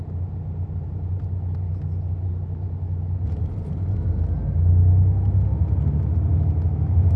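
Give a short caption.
A 2001 MCI D4000 coach's Detroit Diesel Series 60 engine heard from inside the bus, running at a steady low hum.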